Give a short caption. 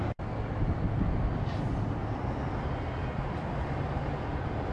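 Railroad train running by with a steady low rumble.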